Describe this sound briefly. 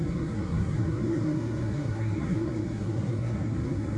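Boeing 737-800 cabin noise in the climb after takeoff: the CFM56-7B turbofan engines and rushing airflow heard through the fuselage as a loud, steady roar. Several steady hum tones sit over it, the strongest a low drone.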